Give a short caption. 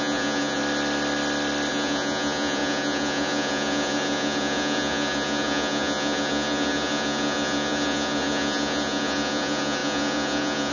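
Ryobi electric pressure washer running steadily, its motor and pump giving a constant hum of several steady tones, with the hiss of the high-pressure jet spraying water onto the wet concrete.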